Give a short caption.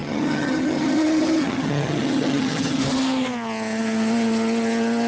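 Renault Laguna BTCC touring car's naturally aspirated 2-litre engine at high revs, racing through a hairpin. The engine note drops and rises in steps several times as the driver brakes, shifts gears and accelerates away.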